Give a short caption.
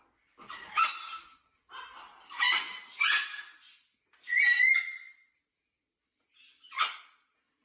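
Macaws giving a string of short, loud squawks and calls, about seven in all, separated by brief silences.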